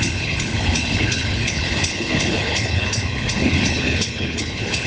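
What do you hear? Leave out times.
Canadian Pacific double-stack container freight train passing at speed over a level crossing, its cars' wheels running steadily on the rails.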